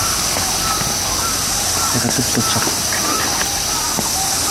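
Woodland background: short bird chirps repeating every second or so over a steady high insect drone, with a few faint clicks.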